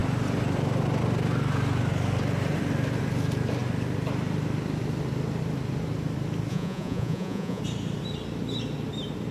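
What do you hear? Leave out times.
Short, high-pitched animal chirps and squeaks over a steady low background rumble.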